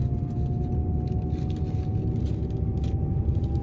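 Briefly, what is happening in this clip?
Steady engine and road rumble heard from inside a moving vehicle, with a thin whine that rises slowly in pitch as it drives. Light clicks and rattles come through now and then.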